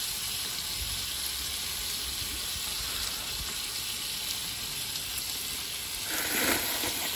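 Steady hiss throughout, with a short burst of noodle slurping about six seconds in and another brief one near the end.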